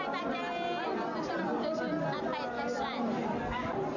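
Voices talking over each other, with background chatter throughout.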